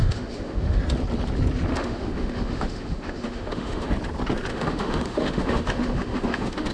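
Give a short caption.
Mountain bike rolling down a rough rocky and gravel trail: tyres crunching over loose stone, with a steady run of clicks and rattles from the bike jolting over rocks and a low rumble that swells in places.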